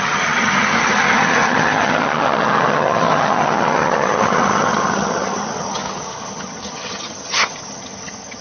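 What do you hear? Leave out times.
Steady high chirring of insects.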